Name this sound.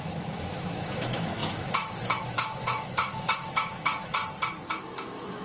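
hammer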